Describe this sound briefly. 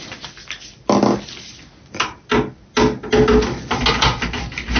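Hand screwdriver backing out the motherboard screws from a steel desktop PC chassis. Irregular clicks, taps and knocks come from the tool on the screw heads and from handling the metal case, with short pauses between screws.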